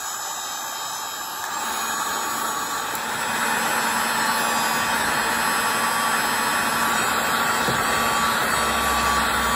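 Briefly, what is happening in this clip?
Handheld heat gun from National Shrink Wrap running on low, a steady airy hiss with a faint motor whine as it blows hot air over soy wax candle tops to smooth them.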